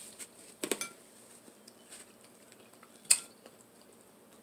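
An eating utensil clinking against a plate a few times: a couple of quick clicks about a second in and a single sharp one a little past three seconds.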